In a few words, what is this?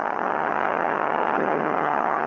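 crowd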